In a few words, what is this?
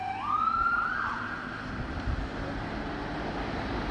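siren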